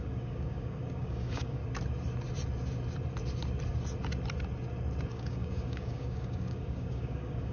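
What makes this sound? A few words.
card pack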